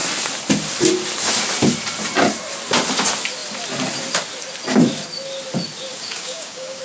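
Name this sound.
wood pellets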